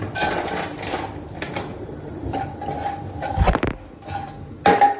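Kitchen handling noise: a plastic packet rustling and dry pattering over a metal kadai, then loud knocks and bumps from the camera being handled, about three and a half seconds in and again near the end.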